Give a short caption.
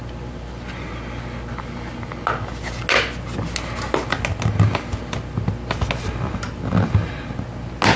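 An LG G5 smartphone's housing and screen assembly handled and pressed together by hand: scattered sharp clicks and faint rubbing.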